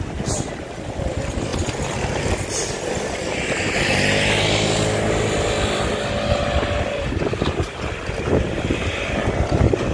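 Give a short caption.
Street sound of a bicycle ride through town.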